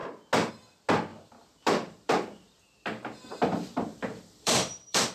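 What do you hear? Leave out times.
Hammer blows on wooden floorboards as the planks are knocked into place: irregular sharp knocks, some in quick runs of three or four, with a short hollow ring from the boards.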